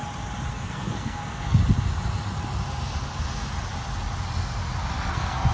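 Wind buffeting the microphone: an uneven low rumble with a stronger gust about two seconds in.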